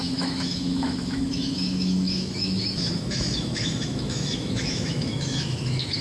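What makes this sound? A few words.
wildlife chirping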